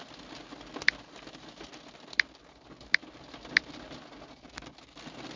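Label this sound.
phone typing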